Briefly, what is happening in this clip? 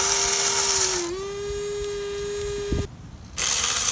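Small electric motors of a custom RC fire truck whirring.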